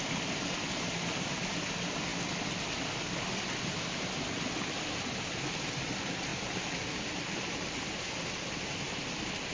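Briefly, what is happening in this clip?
Water splashing and churning steadily as a dense mass of red tilapia thrash at the surface, the sound of a feeding frenzy.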